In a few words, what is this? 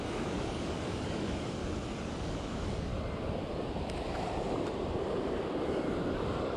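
surf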